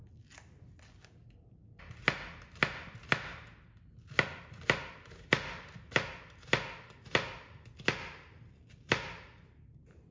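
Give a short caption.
Knife chopping on a cutting board: a few light taps.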